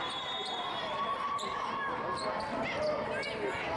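Indoor volleyball play in a large, echoing hall: sneakers squeaking on the court and the ball being struck, over a steady babble of players' and spectators' voices from many courts.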